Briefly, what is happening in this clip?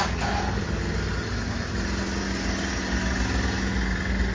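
A steady low engine-like hum, like a motor vehicle idling.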